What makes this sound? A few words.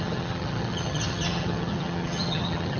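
goldfinch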